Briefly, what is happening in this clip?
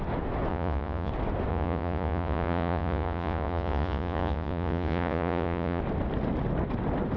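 Loud, steady wind rush buffeting a handlebar-mounted action camera's microphone as a mountain bike descends a dirt singletrack at speed, with the tyres rolling over dirt and loose gravel underneath.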